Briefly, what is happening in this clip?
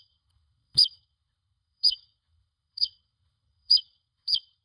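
Javan tesia singing.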